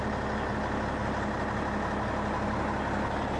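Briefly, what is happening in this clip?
A heavy dump truck's diesel engine running steadily with its dump box raised.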